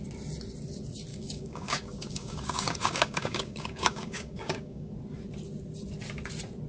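Small clicks, taps and light rustling of craft supplies being handled on a tabletop, bunched together about one and a half to four and a half seconds in, over a low steady hum.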